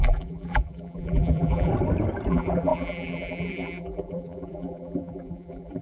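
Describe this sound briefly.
Scuba diver breathing through a regulator underwater: a short hiss.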